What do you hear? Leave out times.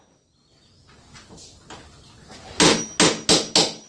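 Hammer driving nails into wooden planks.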